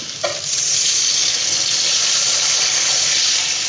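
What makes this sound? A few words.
running water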